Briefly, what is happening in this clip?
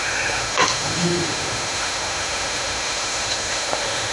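Dough snacks deep-frying in hot oil in an iron kadai, a steady sizzle with scattered clinks and knocks of a utensil against the pan.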